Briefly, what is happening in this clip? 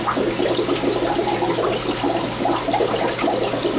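Aquarium air stone bubbling steadily: a dense stream of bubbles rising and popping at the water surface, a continuous fizzing crackle over a faint steady hum.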